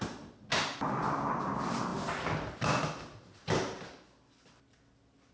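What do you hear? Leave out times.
Rummaging through a plastic storage bin: things shifting and rustling inside it, with several sharp knocks and clunks.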